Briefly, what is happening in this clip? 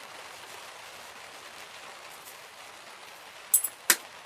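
Sharp clinks of chopsticks and tableware on the dishes and table.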